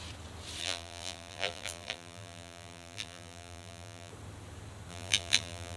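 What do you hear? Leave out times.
A clear plastic bag crinkling and rustling as it is handled.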